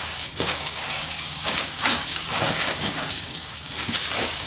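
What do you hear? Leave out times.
Wine grapes in a flour sack being trodden underfoot: irregular soft wet squelches and crackles as the grape juice is pressed out.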